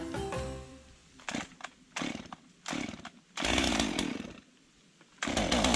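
A chainsaw being started: a few short pull-cord tugs, then the engine fires and runs for about a second before dying. It starts again and revs loudly near the end, then cuts off suddenly.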